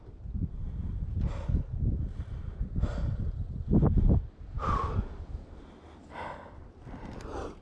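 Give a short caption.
A mountain-bike rider breathing hard, out of breath from a fast trail run.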